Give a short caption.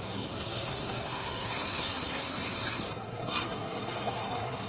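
Homemade circular saw bench ripping lengthwise through a leucaena (lamtoro) log. The blade cuts with a rough, rasping sound over a steady low hum from the machine.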